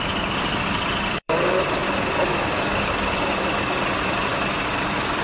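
Diesel truck engines running as decorated trucks drive slowly by: a steady mix of engine and exhaust noise with a faint steady high whine. The sound drops out for an instant about a second in.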